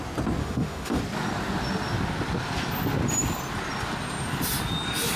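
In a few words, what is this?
construction site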